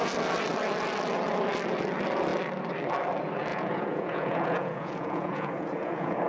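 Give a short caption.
Loud jet noise from an F-15 Eagle's twin turbofan engines as the jet climbs steeply away.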